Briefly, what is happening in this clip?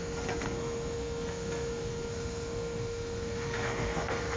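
Scattered light clicks and rustling from a ferret and a Samoyed moving against wire cage bars.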